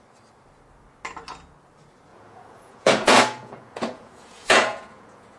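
Sharp metallic clanks and clicks of a steel wrench case being set down on a metal folding chair and opened, the wrenches inside clinking. A couple of faint clicks come first, then four or five loud clanks, the loudest just before the end.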